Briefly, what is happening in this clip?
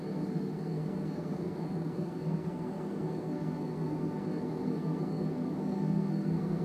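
A steady low droning rumble that slowly grows louder, with a faint thin steady whine high above it.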